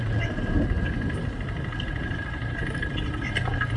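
ATV engines running steadily at low revs while rolling slowly, a low hum with a faint steady high whine above it.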